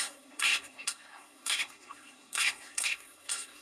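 Metal spoon scraping and clinking against an aluminium pot as cooked fried rice is tossed and mixed. There are about six short strokes at uneven intervals over a faint steady hum.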